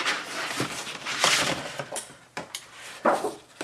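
Cardboard sleeve being slid off a plastic tool case: two stretches of scraping and rustling, with a few light knocks of the case.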